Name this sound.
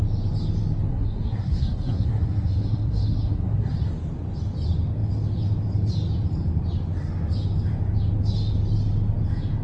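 birds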